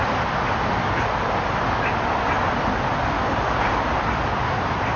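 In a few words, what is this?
road traffic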